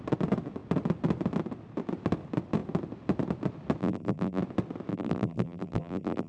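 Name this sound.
fireworks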